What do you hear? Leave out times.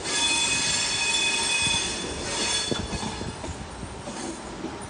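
Tangara electric train rolling past a platform: a low rumble with scattered clicks, and two long spells of high-pitched wheel squeal.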